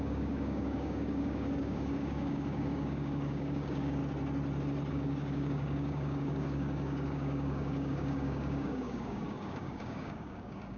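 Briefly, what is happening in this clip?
Three-axle dump truck's diesel engine running steadily.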